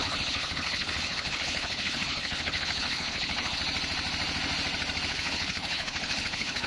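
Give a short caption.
Stationary single-cylinder diesel engine running steadily, belt-driving a circular saw bench, with the saw's hiss above the engine note as waru logs are ripped into planks.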